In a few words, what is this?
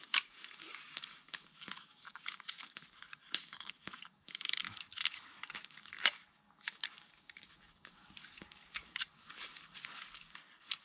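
wood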